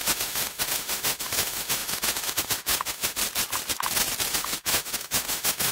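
Footsteps crunching through dry leaf litter, with brush rustling against the walker: a dense run of irregular crackles, several a second.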